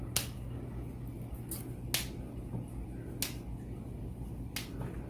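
Fresh broccoli florets snapped off the head by hand: about five sharp snaps, a second or so apart.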